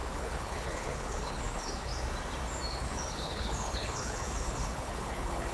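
Open-field ambience: a steady rushing background noise with a small songbird singing a quick series of high, short chirps for a few seconds. A faint steady hum joins near the end.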